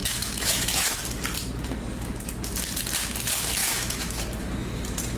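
Foil trading-card pack wrapper crinkling and crackling as it is torn open and handled, over a low steady hum.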